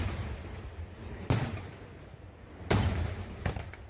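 Aerial firework shells bursting overhead: three loud bangs about a second and a half apart, each trailing a low rumble, then a couple of smaller cracks near the end.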